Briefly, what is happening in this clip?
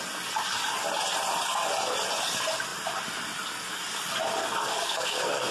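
Tap water running steadily and splashing as hair is soaked under it, with small swells and dips as the head moves in the stream.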